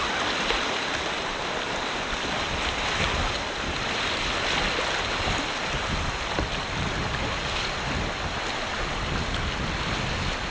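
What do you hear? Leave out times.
Steady rushing of river whitewater, an even wash of water noise.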